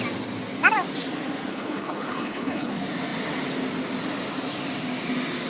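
Steady hum of road traffic, with a brief high, wavering falling cry about half a second in.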